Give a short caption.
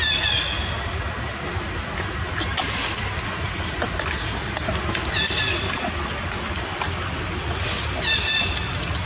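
A bird repeats a short phrase of high notes that step downward, several times, faint against a steady low outdoor rumble. A few sharp clicks fall in between.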